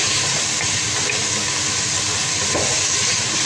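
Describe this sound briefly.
Shredded boiled chicken sizzling loudly in hot oil with garlic and onion in a stainless steel pot, the sizzle starting abruptly as the chicken goes in. A wooden spoon stirs and scrapes through it with scattered light knocks against the pot.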